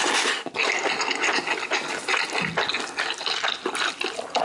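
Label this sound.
noodle slurping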